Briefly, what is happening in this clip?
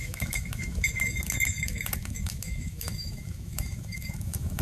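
Small hard objects being handled, giving irregular clicks and taps over a low steady rumble.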